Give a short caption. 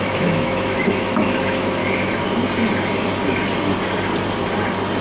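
Tropical insects, crickets or cicadas, keep up a steady, faint, high-pitched drone.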